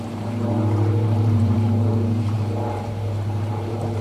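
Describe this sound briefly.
Airplane engine running with a steady, low drone made of several tones, over a faint wash of sea waves.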